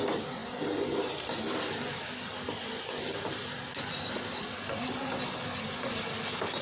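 Marinated mutton sizzling gently in oil in a nonstick pot while a wooden spatula stirs it, with a few sharp knocks of the spatula against the pot, the clearest about three and a half seconds in and near the end.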